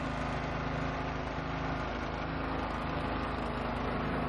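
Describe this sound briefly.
Small engine on a tank trailer's transfer pump running steadily, with a tractor engine idling underneath.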